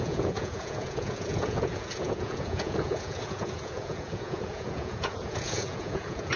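Steady rumble of a fishing boat's engine, mixed with wind and sea noise, with a few sharp clicks and a short hiss a little before the end.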